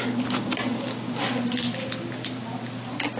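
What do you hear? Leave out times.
A few scattered sharp clicks and light taps over a faint low room hum, with no speech.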